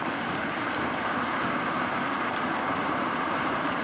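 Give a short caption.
Steady road noise from a car driving through city traffic.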